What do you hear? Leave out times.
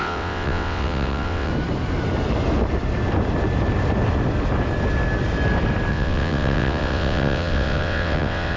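Large tractor engine running under load while pulling a cultivator.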